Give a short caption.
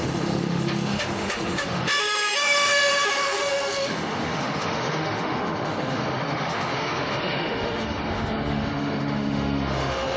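Concrete mixer trucks' engines running, with truck horns sounding.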